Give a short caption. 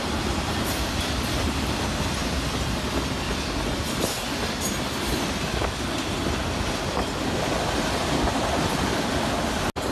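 Freight train of auto rack cars rolling past at close range: a steady noise of steel wheels on the rails.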